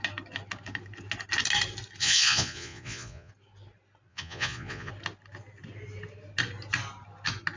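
Small metallic clicks and scrapes of a flat-head screwdriver turning in the slotted pivot of a hard disk's head actuator arm to free it. There are two louder rasping scrapes about one and two seconds in, and scattered clicks near the end.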